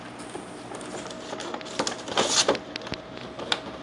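Clear rigid plastic toy packaging being pulled off its cardboard backing: scattered clicks and crinkling, with a louder crackle about halfway through.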